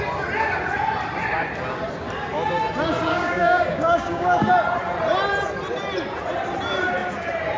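Several voices calling out at once, indistinct, echoing in a large gym, growing louder in the middle.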